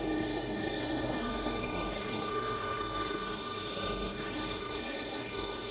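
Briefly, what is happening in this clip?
CNC router running steadily, a constant whine over a hiss of machine noise.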